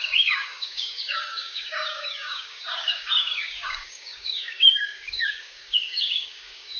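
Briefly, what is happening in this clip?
A dense chorus of birds calling, many short chirps and chattering notes overlapping.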